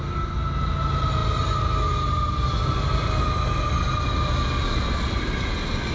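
Florida East Coast Railway freight train passing close by: a steady loud rumble and rattle of the freight cars on the rails, with a long thin wheel squeal that falls slowly in pitch. A brief sharp click just after the start.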